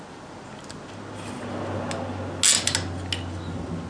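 Steel bar clamp being set: its sliding jaw clacks on the bar, giving one sharp metallic click about two-thirds of the way through and a few lighter ticks after it, over a faint low hum.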